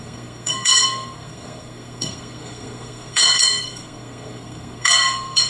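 Clear glass mixing bowl knocked while scone dough is worked by hand inside it: about five sharp clinks, each ringing briefly, the later ones coming in quick pairs.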